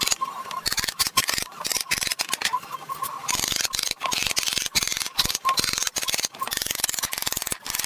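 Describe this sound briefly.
Hammer driving nails through pallet-wood crossbars into the slats: a rapid run of sharp knocks on wood.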